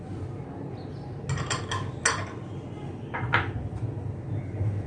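Glass bowls and a spoon being handled on a tiled counter: a few light clinks and taps, in a short cluster about one and a half to two seconds in and again about three and a half seconds in.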